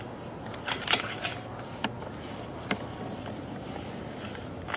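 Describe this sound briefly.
Sewer inspection camera push cable being fed down a main sewer line.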